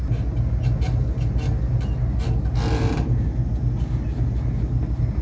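Diesel locomotive engine idling with a steady low hum. A few clicks come early, and a short burst of hiss about three seconds in.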